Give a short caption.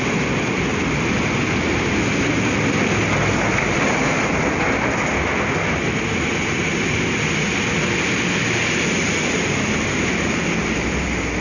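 A truck and cars driving down a steel ramp into a ferry's vehicle deck, engines running over a loud, steady mechanical din.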